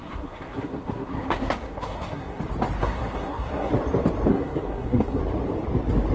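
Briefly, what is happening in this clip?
Passenger coaches of a moving train heard from on board: a steady rumble with the wheels clicking and clacking over rail joints.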